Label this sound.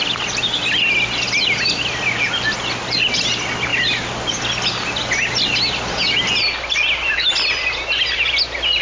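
bird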